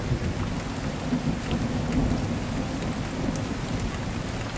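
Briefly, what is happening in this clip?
Steady rain falling on palm fronds and broad-leaved garden plants.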